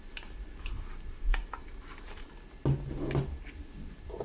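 Scattered plastic clicks and knocks as hands handle a toy remote-control car's chassis and battery compartment. The loudest click comes about three seconds in and is followed by a brief low buzz.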